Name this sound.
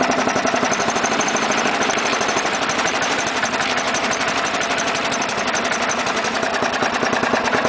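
lawn tractor engine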